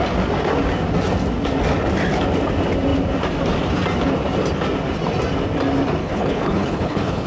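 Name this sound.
train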